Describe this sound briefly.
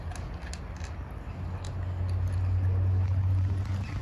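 Two cats crunching dry kibble.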